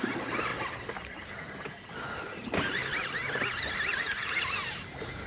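Seabirds calling, many short squawks overlapping, with a sharp knock about two and a half seconds in.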